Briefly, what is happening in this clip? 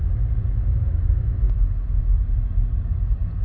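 A car driving slowly, heard from inside the cabin: a steady low rumble of engine and road noise.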